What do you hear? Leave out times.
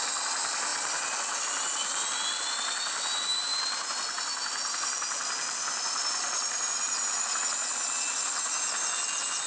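Simulated jet turbine sound from an RC model sound module, played through a loudspeaker. It is a loud, steady rush with several whining tones that keep gliding slowly upward, like a turbine spooling up.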